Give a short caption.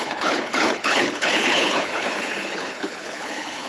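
An electric radio-controlled 6x6 scale crawler truck moving over rough ground.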